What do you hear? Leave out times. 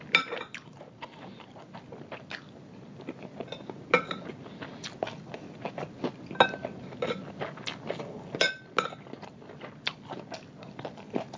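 Close-miked eating of fried rice: a metal spoon repeatedly clinks and scrapes on a glass plate while scooping, with chewing and crunching between.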